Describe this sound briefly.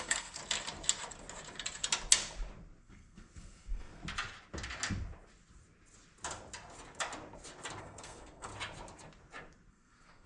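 Repeated clicks, knocks and rattles from a collapsible K&J dog crate's panels and fittings being handled and fastened by hand.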